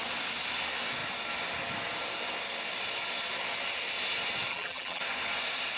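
Hawker 800XP business jet taxiing, its twin Honeywell TFE731 turbofans running at taxi power with a steady high whine.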